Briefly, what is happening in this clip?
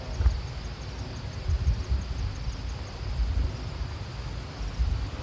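Wind buffeting the microphone in irregular low gusts, over a steady high, evenly pulsing chirping of insects.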